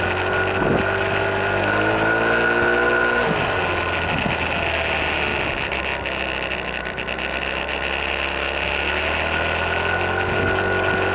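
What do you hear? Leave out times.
Vehicle engine running steadily while driving, heard from inside a car's cabin.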